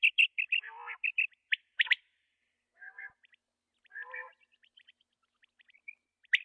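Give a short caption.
Male common quail calling.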